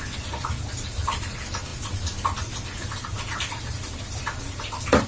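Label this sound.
bathtub water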